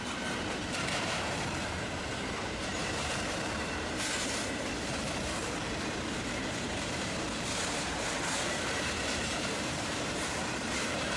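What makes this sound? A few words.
freight train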